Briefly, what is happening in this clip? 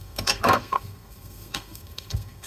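Ohuhu alcohol marker nibs scratching faintly over card stock as a paper piece is coloured.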